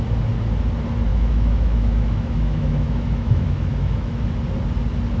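Cabin noise of an N700S Tokaido Shinkansen train under way: a steady low rumble with a faint steady hum over it.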